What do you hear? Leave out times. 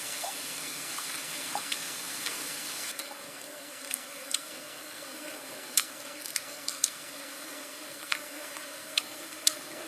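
Shallow stream trickling steadily over rocks.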